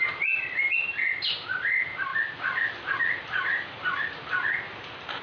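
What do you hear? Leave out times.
Male greater green leafbird (cucak ijo) singing.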